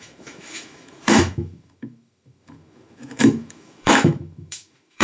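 Wooden mallet striking a 1-inch bench chisel, driving it into pine to chop out the waste of a half-lap joint. Sharp, spaced knocks: the first about a second in, then three or four more coming closer together toward the end, each with a short splintering rattle as the wood gives.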